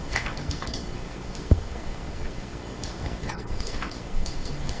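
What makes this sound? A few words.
computer mouse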